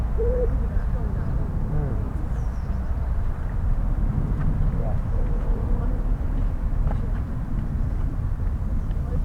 Hidcote Manor Gardens, Chipping Campden, Gloucestershire, UK - Gardens
The recorder is on the ground in a rucksack with the mics attached. It is close by a gravel path where many people pass. Beyond are ornamental gardens. Behind is a road to the car park.
I have found sometimes when the surface is good placing the mics on the ground gives a semi boundary mic effect.
MixPre 3 with 2 x Rode NT5s